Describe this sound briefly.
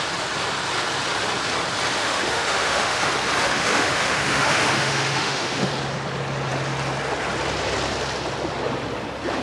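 Water rushing along the hull of a yacht under way, with wind on the microphone.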